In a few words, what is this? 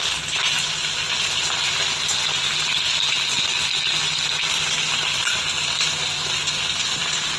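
frying chicken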